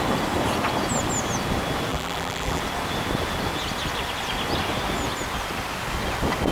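Wind rumbling on the microphone, with a few faint high chirps from small birds in the background.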